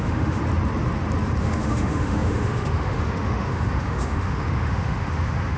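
Steady low outdoor rumble with no clear events, the kind of background made by wind on the microphone and distant traffic.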